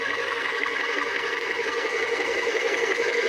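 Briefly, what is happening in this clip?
Royal Junior instant rice wet grinder running steadily under its electric motor, grinding soaked rice and water into batter; an even, unchanging machine whir.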